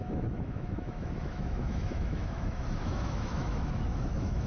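Strong storm wind buffeting the microphone: a loud, unsteady low rumble with no let-up.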